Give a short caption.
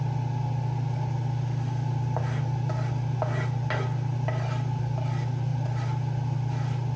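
A steady low hum throughout, with scattered light taps and clicks of a spoon and ingredients against a cooking pot as chopped scallion, Scotch bonnet pepper and thyme go in, mostly in the first two-thirds.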